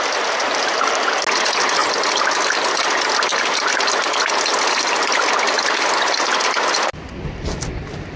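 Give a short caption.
Water trickling and dripping down a rock face, a quick, uneven patter of small drops.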